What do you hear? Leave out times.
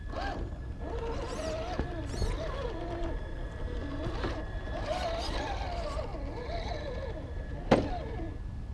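Traxxas TRX-4 Sport RC crawler's electric motor and geared drivetrain whining in spurts as it crawls.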